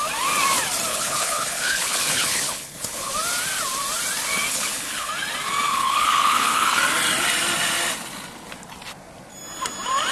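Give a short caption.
Traxxas Summit 1/10 RC truck's electric motor and drivetrain whining, the pitch rising and falling with the throttle as it drives.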